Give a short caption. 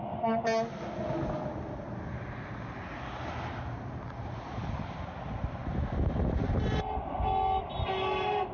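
Semi trucks passing on a highway, their engines and tyres swelling and fading.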